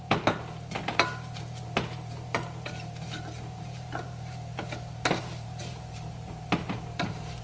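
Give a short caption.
A spoon stirring rice in a stainless steel pot, making irregular scrapes and taps against the pot, over a steady low hum.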